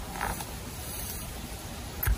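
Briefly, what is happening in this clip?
Shovel blade chopping into grassy soil.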